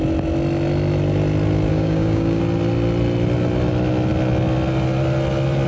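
A 125 cc motorcycle engine running steadily while riding, its pitch creeping slowly upward as the bike gathers speed.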